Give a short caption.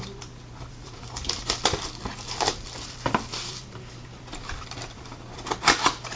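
Cardboard hobby box and foil card packs being handled and opened by hand: an irregular run of sharp clicks and taps, with some crinkling and tearing of wrapper, over a steady low hum.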